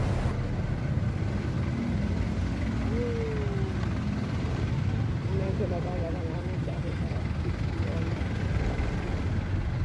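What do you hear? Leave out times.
Steady road and traffic noise heard on the move in city traffic: a continuous rumble of engines and tyres, with wind on the microphone.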